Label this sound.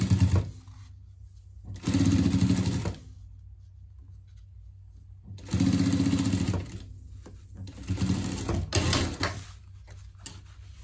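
sewing machine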